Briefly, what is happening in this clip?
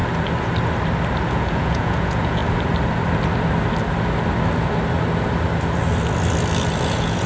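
Steady low rumble of road traffic.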